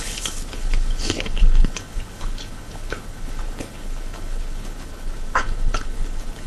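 A person chewing soft gummy candies with a liquid filling, with scattered wet clicks of the mouth.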